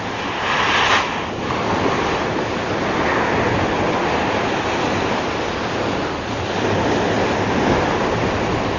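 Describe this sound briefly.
Small waves breaking and washing up a sand and pebble beach, the surf rising and falling with each wave.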